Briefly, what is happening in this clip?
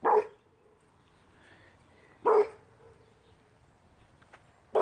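Six-month-old Rottweiler puppy barking.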